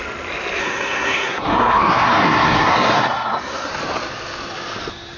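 Radio-controlled scale crawler trucks driving over sand and rocks: electric motors and gears running under load while the tyres scrabble and slip on the dirt. It comes in several short clips that cut off abruptly, the loudest from about one and a half to three and a half seconds in.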